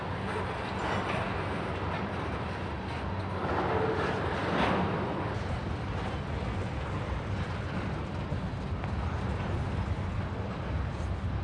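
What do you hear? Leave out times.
Freight cars rolling past with steady wheel-on-rail noise.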